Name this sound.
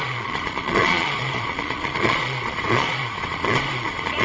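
jet ski engine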